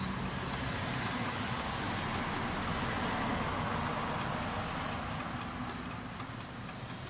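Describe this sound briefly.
Wilesco D366 live-steam model traction engine, heated by a gas burner, ticking over slowly: a steady hiss with light, quick ticks from the running engine.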